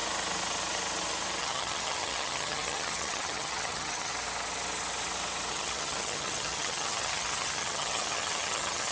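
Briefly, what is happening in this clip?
Whisper Wash Maxima surface cleaner running over concrete: its spinning spray bar blasts high-pressure water against the slab, a steady dense hiss. An engine runs steadily underneath.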